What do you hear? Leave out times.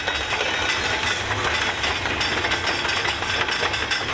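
Double-stack container well cars of a freight train rolling past steadily: a continuous low rumble of steel wheels on the rails.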